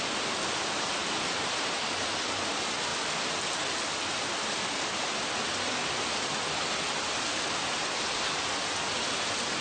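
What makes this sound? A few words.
thunderstorm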